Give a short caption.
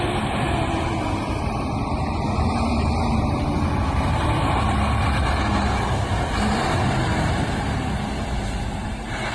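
Sinotruk dump truck's diesel engine running as the loaded truck drives across dirt ground, getting louder as it comes closer.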